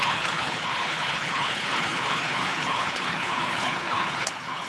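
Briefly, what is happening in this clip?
Model freight train rolling past on its track: a steady rumble and clatter of wheels on the rails.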